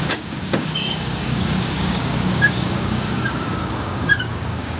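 A vehicle engine running steadily with a low hum, with a few short clicks of a screwdriver working at the headlight's fasteners.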